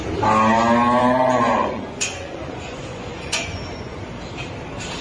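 A cow moos once, a single call of about a second and a half that rises a little and falls away. A few light clicks follow.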